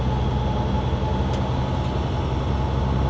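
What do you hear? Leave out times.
Interior sound of a Mercedes-Benz Citaro C2 LE bus driving, heard from a rear seat: its diesel engine and ZF EcoLife automatic drivetrain running steadily, with tyre and road noise.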